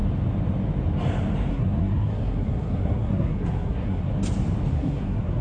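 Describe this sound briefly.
Steady low drone of electric fans running.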